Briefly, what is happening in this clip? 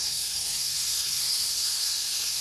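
Pressure washer's high-pressure water spray hissing steadily on paving.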